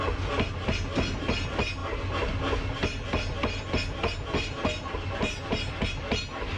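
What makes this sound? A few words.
power hammer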